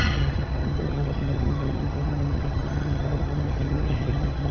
R. da Mãe de Água, Lisboa, Portugal - backyard, night ambience
night ambience in a backyard, two distinct electrical tones, unclear source, one high-pitched, the other alternating, both audible the whole night, keeping me awake... (Sony PCM D50, Primo EM172)